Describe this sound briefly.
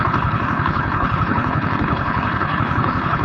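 Scout T-12 mini tractor's single-cylinder diesel engine running steadily under load while driving a rear rotary tiller through the soil.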